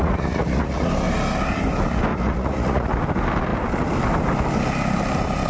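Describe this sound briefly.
Turbine helicopter setting down and sitting on its skids with the rotors still turning: a steady rotor and engine noise with a thin turbine whine over it. The rotor wash buffets the microphone with wind.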